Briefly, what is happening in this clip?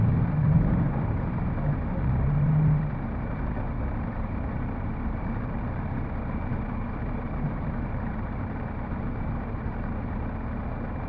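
Heavy diesel truck engine idling steadily, the Volvo FMX prime mover of the low loader.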